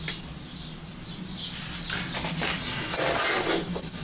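A sliding wooden shelf loaded with a bench drill press is pulled out of its cupboard, giving a short run of scraping and knocking with one sharp knock a little past three seconds in. Faint bird chirps sound near the start and the end.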